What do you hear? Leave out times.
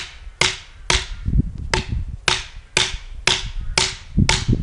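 Wooden mallet striking a chisel set into a wooden pole.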